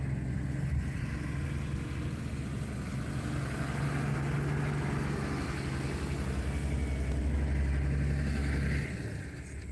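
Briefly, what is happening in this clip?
A safari vehicle's engine running with a low, steady hum. It grows louder.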